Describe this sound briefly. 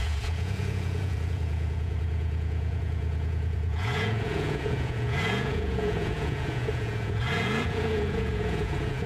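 1980s Ford Bronco's engine exhaust through a MagnaFlow xMOD muffler fitted with the xTreme Bypass module, giving a motorsport straight-pipe type of sound.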